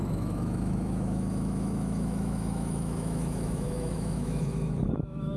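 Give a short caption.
Golf cart driving over beach sand.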